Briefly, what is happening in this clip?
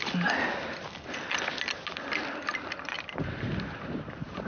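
Rustling and crackling footsteps through grass while a downed goose is carried and handled, its feathers brushing, with many scattered sharp clicks.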